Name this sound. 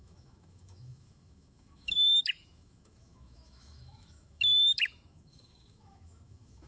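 songbird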